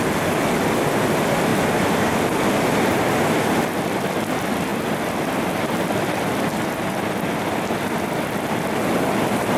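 Heavy rain falling steadily, a loud even hiss that eases slightly about three and a half seconds in.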